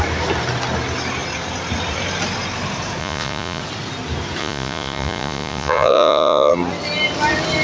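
Road traffic passing steadily, with a single vehicle horn toot about six seconds in that lasts under a second and is the loudest sound.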